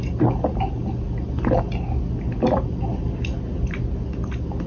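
A person sipping a drink from a small glass, swallowing and smacking their lips while tasting it: three short, soft, wet mouth sounds.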